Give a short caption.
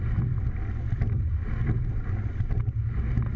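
Water rushing along the hull of a racing single scull and wind buffeting the microphone on its bow deck while the sculler rows: a loud, steady low rumble with frequent small knocks.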